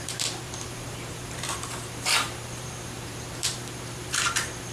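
Plastic glitter glue tube being squeezed out into a bowl: a few scattered small clicks and a short hiss about two seconds in, over a low steady hum.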